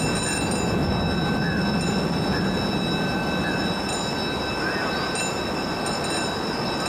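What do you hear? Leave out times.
Electric locomotive hauling a freight train slowly through a rail yard. A steady high-pitched whine of several tones sits over a low rumble, with short faint chirps now and then.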